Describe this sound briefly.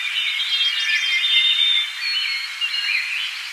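Dawn chorus of many small birds singing at once: a dense, continuous tangle of short high chirps, trills and quick whistled glides over a faint even hiss.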